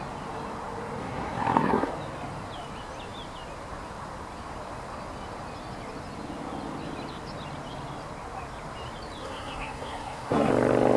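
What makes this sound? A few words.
ambience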